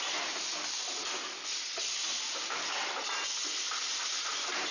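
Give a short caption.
Automatic brick-bag vacuum packing machine running: a steady hiss of air from its pneumatic and vacuum system, broken by frequent short bursts and knocks as its air cylinders fire and move.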